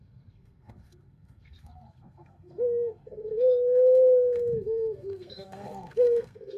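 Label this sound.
dove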